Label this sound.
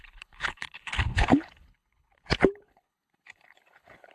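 underwater camera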